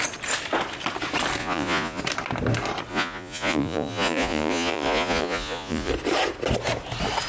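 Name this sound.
plastic bag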